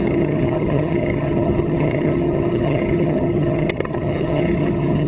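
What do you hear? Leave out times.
Wind rushing over the microphone of a camera on a moving bicycle, a steady loud roar with a constant whine running through it.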